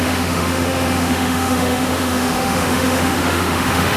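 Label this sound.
motor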